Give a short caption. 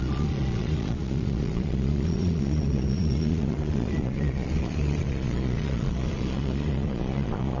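Wind rumbling on the microphone of a moving motorcycle, mixed with the running of motorcycle and scooter engines.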